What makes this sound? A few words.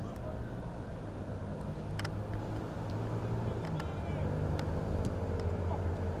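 vehicle engine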